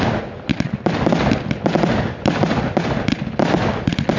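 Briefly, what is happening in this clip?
Aerial fireworks going off in a dense, unbroken barrage.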